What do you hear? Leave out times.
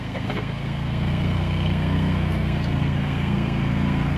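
Small outboard motor pushing a dinghy along at a steady speed, its propeller gripping again under load instead of slipping on its hub.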